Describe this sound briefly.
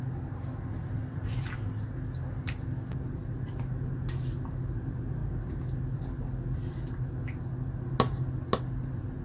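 Wet squelching and small clicks of a spoon stirring raw chicken wings through thick, moist curry spice paste in a stone mortar.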